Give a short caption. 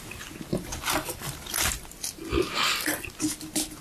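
Close-miked chewing and biting on fried food, with scattered soft clicks and small handling noises as crinkle-cut fries are picked up and dipped in sauce.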